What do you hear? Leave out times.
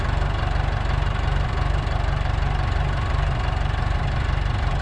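Landini Trekker 85 crawler tractor's Perkins diesel engine idling steadily with the tractor standing still.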